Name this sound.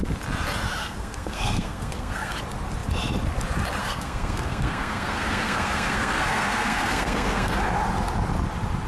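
passing car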